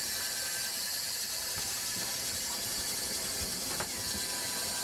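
Spinning reel's drag buzzing steadily as a hooked red drum takes line, a high, unbroken sound.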